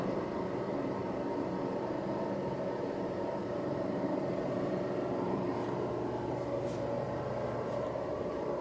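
A steady droning hum with several held tones over a faint hiss.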